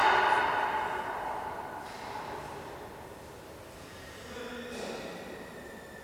Rue de la Légion dHonneur, Saint-Denis, France - La Basilique Saint Denis
Ambience of St Denis. Restoration work on the south transept, visitors talking and milling around taking photos the edges of all softened by the live acoustic. Recorded using the internal microphones of a Tascam DR-40.